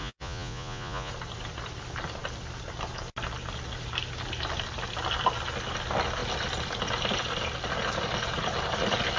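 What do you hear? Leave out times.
Chicken quarters deep-frying in hot oil in a skillet.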